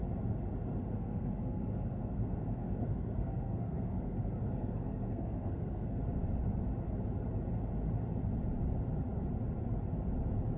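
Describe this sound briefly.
Steady low rumble inside a car's cabin: the engine and tyre and road noise of a car creeping through city traffic.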